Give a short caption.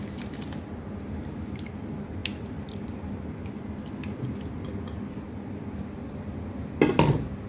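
Herb-and-olive-oil marinade poured and spooned onto raw chicken thighs in a plastic tub: soft wet squishes, drips and light clicks over a steady low hum.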